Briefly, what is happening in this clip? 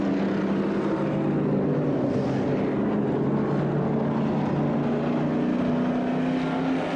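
A field of dirt-track race trucks running laps together, several engines at speed overlapping in one loud, steady drone whose pitch slowly rises and falls as they go around the oval.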